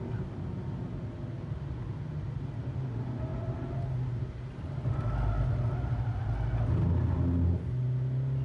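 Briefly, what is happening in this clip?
Honda Civic Type R engine pulling hard on a race track.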